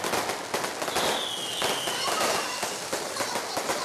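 Fireworks and firecrackers going off in a dense, unbroken crackle of rapid bangs. A high whistle falls in pitch for about a second near the middle.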